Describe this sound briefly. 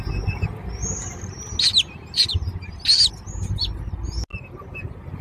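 Downy hawk chicks begging for food with shrill, piercing calls that come in clusters, mixed with shorter down-slurred cheeps. A low rumble runs underneath.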